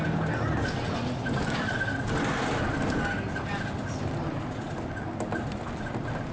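City bus engine and road noise heard from inside the cabin as the bus slows behind queued traffic, with a short hiss about two and a half seconds in.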